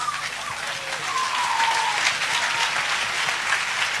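Congregation applauding, faint and swelling about a second in, with one drawn-out, slightly falling voice call over it.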